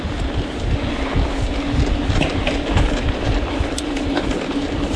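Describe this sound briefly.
Hardtail mountain bike ridden down a dirt trail: tyres rumbling over the ground and the bike rattling and clicking over bumps.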